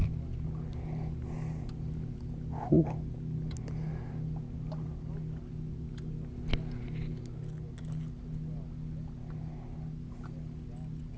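Boat motor idling with a steady low hum, with a few short knocks and clicks from handling over it, the loudest about two and a half seconds in.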